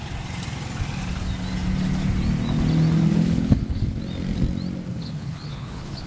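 Kubota RD85 single-cylinder diesel engine of a two-wheel hand tractor running, its pitch rising about one and a half seconds in and settling back after a sharp knock about three and a half seconds in.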